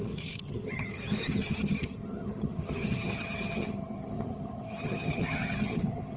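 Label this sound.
fishing reel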